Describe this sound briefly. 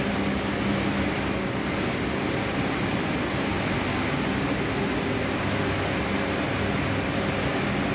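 Grain-cleaning machine running: a steady mechanical drone and hiss of its fans and motors, unchanging throughout.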